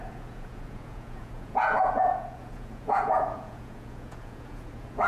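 A dog barking three times, the first about two seconds in and the last at the end, over a faint low steady hum.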